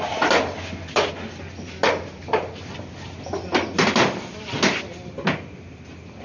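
Leafy vines rustling and snapping as they are pulled by hand, in about eight short, sharp, irregular cracks that stop about five and a half seconds in.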